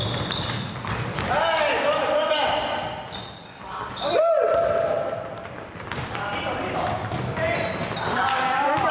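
Pickup basketball game on a gym floor: short, high sneaker squeaks over and over, the ball bouncing, and players calling out across the hall.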